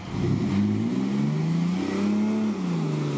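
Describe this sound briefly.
Dodge pickup truck's engine running at a low, steady speed.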